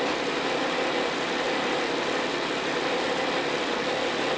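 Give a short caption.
An engine idling steadily: a loud, even drone with several constant hum tones.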